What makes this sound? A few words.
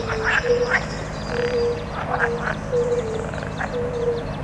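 frog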